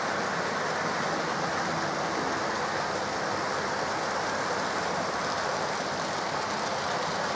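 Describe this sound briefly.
OO gauge model trains running on the layout's track: a steady whirr of small motors and wheels rolling on the rails.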